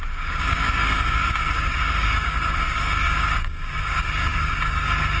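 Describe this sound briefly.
Engine of the vehicle carrying the camera, running on the road.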